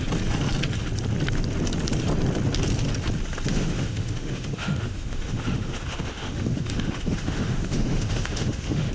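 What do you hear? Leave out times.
Wind buffeting the microphone over the clatter of a Trek Remedy 7 full-suspension mountain bike riding fast over rough trail. Tyres run on rough ground, with a steady stream of small knocks and rattles.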